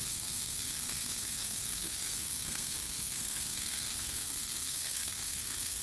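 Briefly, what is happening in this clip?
Steady hiss of splash-pad water jets spraying and spattering onto wet concrete.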